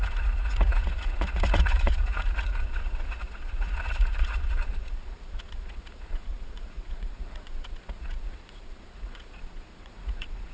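Bicycle rolling fast down a loose gravel trail: wind rumbling on the camera's microphone, tyres crunching over stones and the bike rattling over the bumps. The noise dies down about halfway through as the bike slows.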